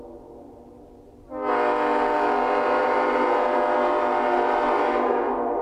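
Nathan Airchime K5LLA five-chime locomotive air horn. The tail of one blast fades away, then about a second and a half in a new blast starts sharply: a loud, steady chord of all the bells, held for about three and a half seconds and dying away near the end.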